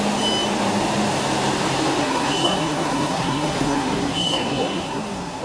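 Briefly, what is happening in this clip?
Otis Series 5 scenic elevator car travelling down.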